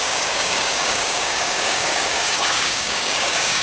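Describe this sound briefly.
Plasma torch of a portable CNC cutting machine cutting steel plate: a steady, loud hiss of the cutting arc. A faint whine joins it a few times.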